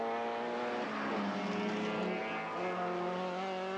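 Rally car engine running hard at high revs as the car passes: the engine note climbs, drops away about a second in, then climbs again near the end.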